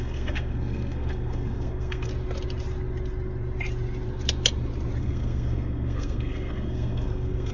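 Steady low rumble inside a car cabin, with scattered sharp plastic clicks and rattles as a phone holder clamp is handled and snapped into place. The two loudest clicks come about four and four and a half seconds in.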